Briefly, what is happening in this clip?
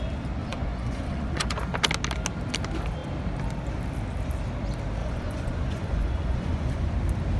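Steady low rumble of background traffic.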